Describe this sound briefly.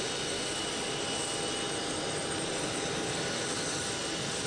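A KC-135 Stratotanker's four jet engines passing overhead, a steady broad rush.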